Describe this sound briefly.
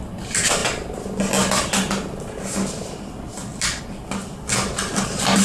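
A square of paper being folded and creased by hand on a wooden tabletop.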